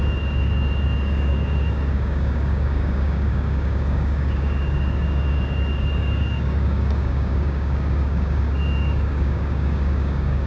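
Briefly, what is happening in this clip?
Multimeter continuity beeps, all at one high pitch, as test leads touch the drone's wiring.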